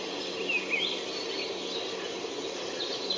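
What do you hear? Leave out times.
Small birds chirping, with short rising and falling calls scattered throughout, over a steady background of outdoor noise.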